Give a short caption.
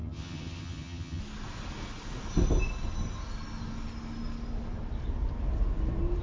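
Subway train pulling out of the station.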